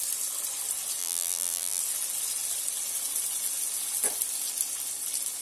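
Rice-and-urad-dal vellaiappam batter deep-frying in oil in the wells of a paniyaram pan: a steady sizzling hiss. A short knock stands out about four seconds in.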